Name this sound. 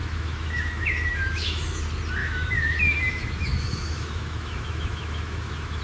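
bird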